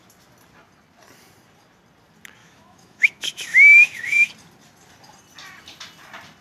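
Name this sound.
whistle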